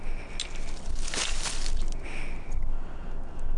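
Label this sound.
breathing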